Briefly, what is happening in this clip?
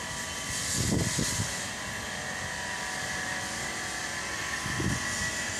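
Steady machinery drone with a thin high whine running through it.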